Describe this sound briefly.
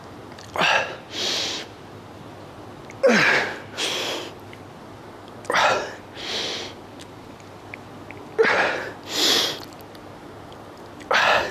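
A man's hard, rhythmic breathing while curling dumbbells: a sharp, forced breath with a slight grunt.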